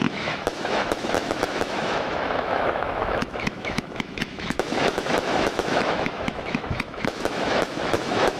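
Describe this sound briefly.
Aerial fireworks going off continuously, a steady crackle broken by many sharp bangs of bursting shells.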